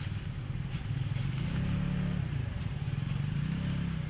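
A motor vehicle engine running close by, its pitch rising about one and a half seconds in and easing off, then rising briefly again near the end.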